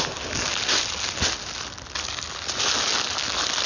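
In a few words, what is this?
plastic bag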